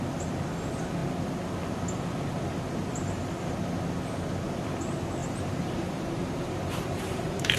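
Steady low room hum with a few faint, scattered ticks from a brush-tip marker dabbing ink onto a rubber stamp. A short rustle and clicks near the end as the wood-mounted stamp is handled.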